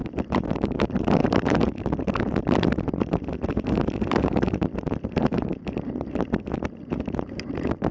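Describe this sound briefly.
Wind buffeting the microphone.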